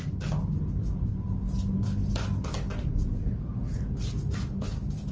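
A tarot deck shuffled by hand: a run of soft, irregular flicks and slides as the cards rub past one another.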